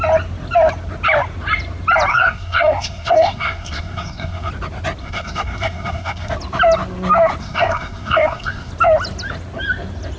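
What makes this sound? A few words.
dog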